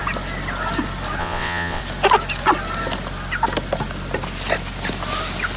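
Cornish Cross broiler chickens calling softly with short, scattered calls, two of them louder about two and two and a half seconds in.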